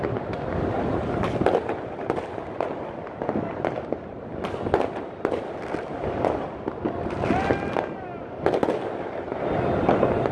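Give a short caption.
Fireworks and firecrackers going off across the city: many irregular sharp bangs and pops, near and far, over a steady background din.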